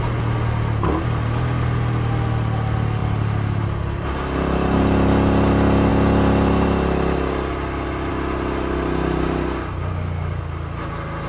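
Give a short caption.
Royal Enfield Interceptor 650's parallel-twin engine, breathing through aftermarket exhausts, pulling up through the revs and falling off again several times as the rider works the throttle and gears.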